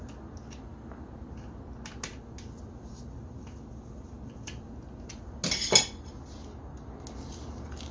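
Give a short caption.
Light metallic clicks and clinks of a screwdriver working at an electric drill's switch and cord connections, as the broken power cord is taken off for replacement.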